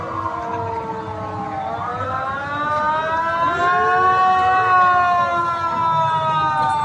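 Several sirens wailing at once, their pitches slowly rising and falling out of step with one another.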